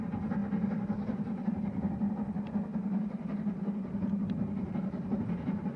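Polish Railways Ty2 class 2-10-0 steam locomotive working a train towards the listener with its cylinder drain cocks open, a steady, continuous running sound.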